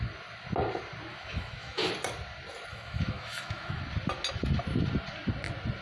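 Screwdriver tapping, clicking and scraping against a small motorcycle engine's aluminium cylinder head as its cover is worked open: irregular metal clinks and knocks, the sharpest about a second in and about two seconds in.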